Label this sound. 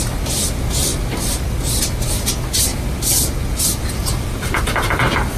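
paintbrush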